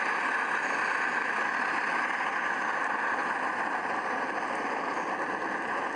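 Gasoline camping stove (LSO 618/619) burning with its valve open full: a steady, even rushing burn that sounds like a little rocket.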